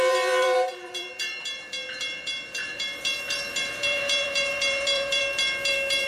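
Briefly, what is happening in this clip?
Railroad grade-crossing warning bells ringing in a steady, rapid pulse while an approaching Metrolink commuter train sounds its multi-tone horn: a short blast.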